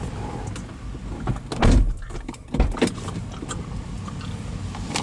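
A few scattered knocks and clicks over a low steady hum; the loudest is a dull thump about two seconds in.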